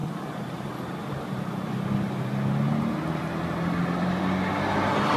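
Steady low hum of a car, heard from inside the cabin. It comes in about one and a half seconds in and grows slowly louder.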